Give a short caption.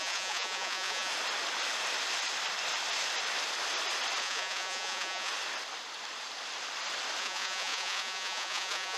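Whitewater rushing and splashing steadily around a kayak running a river rapid.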